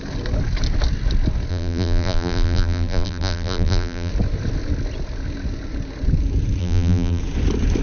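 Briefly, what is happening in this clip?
Mountain bike descending a dirt trail: wind buffeting the camera's microphone and tyres rolling over dirt make a heavy low rumble.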